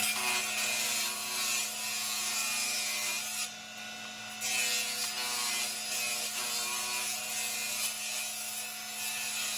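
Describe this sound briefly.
Table saw cutting a groove along a board of very hard magkuno ironwood.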